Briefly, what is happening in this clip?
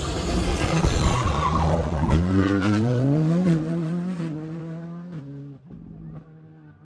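Rally car engines at full throttle on a tarmac special stage, pitch climbing and dropping through gear changes as the cars come past.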